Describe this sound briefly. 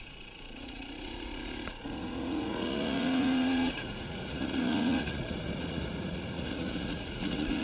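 Dirt bike engine running and revving up in short bursts while ridden, over a steady rush of wind and road noise.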